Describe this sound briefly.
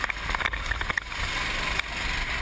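Racing kart engine at full race pace, heard from the driver's helmet.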